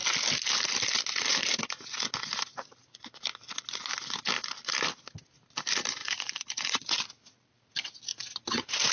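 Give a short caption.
Clear plastic packaging bags crinkling and rustling as they are handled and folded, in bursts with short pauses in between.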